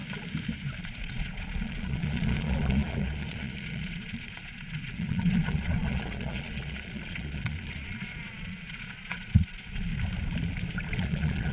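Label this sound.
scuba regulator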